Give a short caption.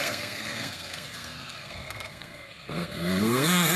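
Motocross bike engines on the track.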